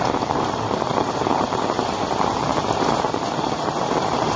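Heavy rain falling steadily on a wet paved road, a continuous even hiss of rain.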